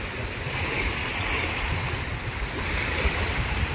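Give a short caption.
Small sea waves washing onto the shore.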